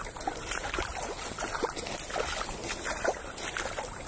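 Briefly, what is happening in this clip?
Footsteps crunching over loose river pebbles and gravel, the stones clicking irregularly underfoot as someone walks along the bank and through the shallow edge. A thin, steady high-pitched tone runs underneath.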